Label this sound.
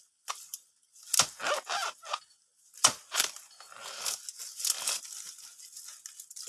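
palm fronds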